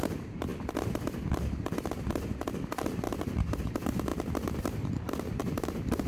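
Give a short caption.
Aerial fireworks display.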